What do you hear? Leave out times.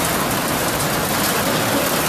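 Steady rain falling: an even hiss with faint scattered drip ticks.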